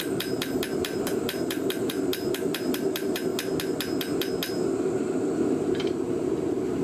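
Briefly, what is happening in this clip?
Hand hammer striking red-hot steel on an anvil.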